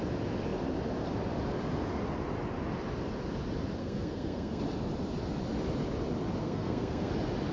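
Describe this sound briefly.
Ocean surf breaking and washing up the beach, with wind buffeting the microphone.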